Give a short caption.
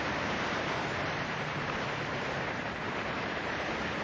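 Steady wind rush over the microphone of a motorcycle at road speed, with the engine running faintly underneath.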